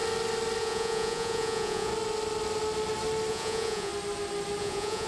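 FPV quadcopter's brushless motors and propellers whining, heard from the craft's own onboard camera. The pitch holds steady, dips slightly about two and four seconds in, then rises near the end as the throttle changes, over a rush of air noise.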